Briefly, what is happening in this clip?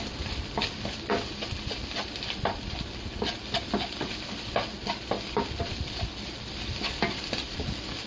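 Fried rice sizzling in a nonstick frying pan while a wooden spatula stirs and breaks it up.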